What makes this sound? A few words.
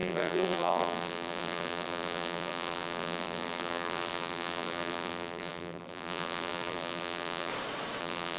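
lottery drum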